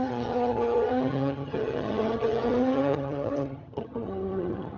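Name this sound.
car engine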